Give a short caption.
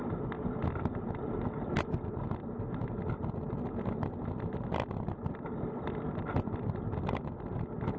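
Steady noise of a bicycle ride on city streets: wind on the bike-mounted action camera's microphone and tyres on the road surface, with scattered sharp clicks and rattles from bumps.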